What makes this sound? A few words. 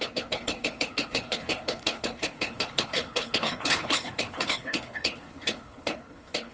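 crossing bell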